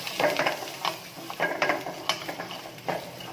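A steel ladle scrapes and clicks irregularly against a wok while chopped garlic, mustard seeds and curry leaves sizzle in hot oil during tempering.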